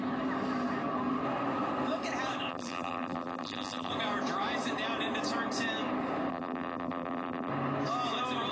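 NASCAR Xfinity Series stock car V8 engines running at racing speed, heard through a television's speaker, with indistinct voices underneath.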